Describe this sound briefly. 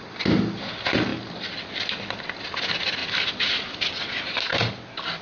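A piece of paper egg tray covered in mealworm beetles rustling as it is shaken and knocked over a wooden tray of wheat-bran bedding to drop the beetles off. There are several sharp taps.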